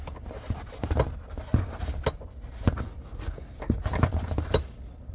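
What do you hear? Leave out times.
Scattered metallic clicks and knocks from hands and tools working on a gearbox's shift actuator, over a low rumble.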